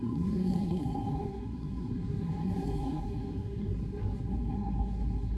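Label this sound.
siren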